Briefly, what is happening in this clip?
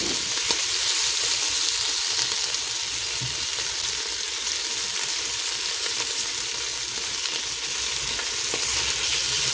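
Onion wedges sizzling as they sauté in a stainless steel pot, being cooked down until translucent. They are stirred now and then with a silicone spatula.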